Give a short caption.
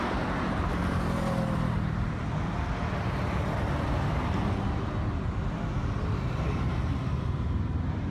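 Steady city road traffic: cars and motorcycles passing close by, their engine and tyre noise swelling as each goes past.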